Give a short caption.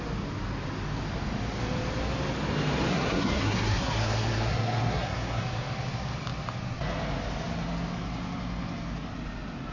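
City bus engines and street traffic.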